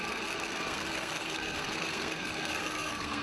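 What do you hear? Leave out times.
Legends race car's Yamaha motorcycle engine running hard at high revs, heard from inside the cockpit, holding a fairly steady pitch with small steps up and down.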